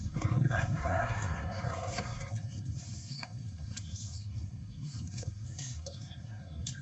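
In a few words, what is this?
rooster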